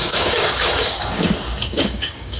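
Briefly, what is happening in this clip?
Close-up eating sounds: a mouthful of noodles and raw vegetables being chewed, with many sharp crunches and clicks.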